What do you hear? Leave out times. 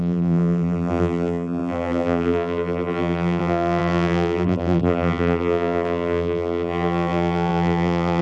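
BMW Z4 M Coupé's 3.2-litre straight-six at full throttle, heard from inside the cabin.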